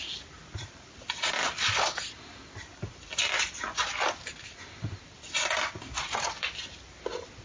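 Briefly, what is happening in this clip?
Paper pages of a spiral-bound photo book being turned by hand.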